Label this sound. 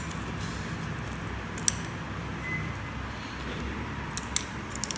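modelling dough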